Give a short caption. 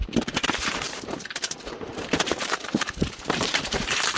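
Cardboard box and packing tape being handled: irregular crackling, rustling and scraping as the tape is pulled away and the box is worked loose, with a few sharper knocks of the cardboard.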